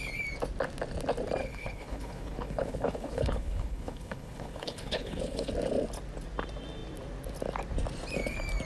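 Cat suckling milk from a baby bottle: faint wet sucking and clicking sounds, with a few short high squeaks now and then.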